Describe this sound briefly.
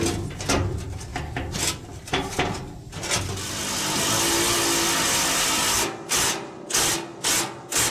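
Metal on a hay mower being scrubbed by hand in quick, uneven scraping strokes, cleaning it for welding.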